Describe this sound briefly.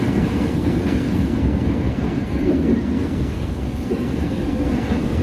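Tokyo Metro 05 series electric commuter train running along the track, heard from inside the car: a steady running noise of the wheels on the rails.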